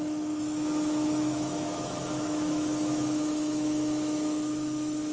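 Steady drone of CNC workshop machinery running, with a constant mid-pitched hum tone over a low rumble and a hiss.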